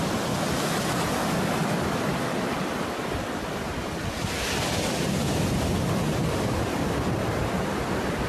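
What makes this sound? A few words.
ocean surf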